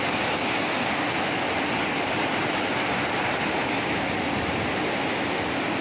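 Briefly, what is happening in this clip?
Water rushing fast through a sluice gate whose gate leaf has failed to close and let the rising tide pour through. The rush is loud and steady.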